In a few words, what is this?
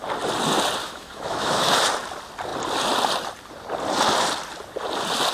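water sloshing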